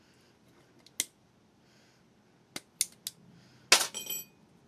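Electric starter motor being reassembled: sharp metal clicks as the armature is pushed into its magnet housing, then a loud snap with a short metallic ring about four seconds in.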